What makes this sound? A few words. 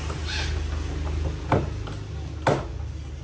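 speaker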